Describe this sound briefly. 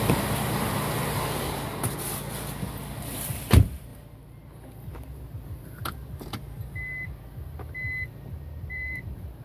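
Nissan Fuga GT 3.5's V6 idling, heard from beside the car.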